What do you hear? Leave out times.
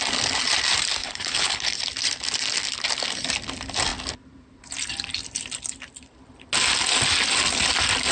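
A silicone spatula stirring a thick chili-paste marinade in a glass bowl, with light taps and clicks.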